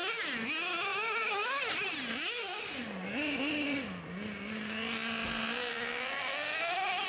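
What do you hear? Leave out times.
Traxxas Revo RC monster truck's small nitro engine buzzing, its pitch rising and falling over and over as the throttle is opened and closed, with brief easings off now and then.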